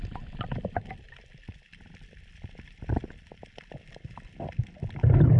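Underwater sound picked up through a GoPro housing: scattered sharp clicks and knocks. About four and a half seconds in, a loud, low rush of water as the diver comes up to the surface.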